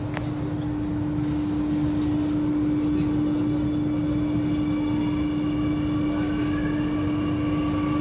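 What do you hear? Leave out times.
Alstom Metropolis C830C metro train pulling away and speeding up. Several whines from the electric traction rise steadily in pitch over a rumble.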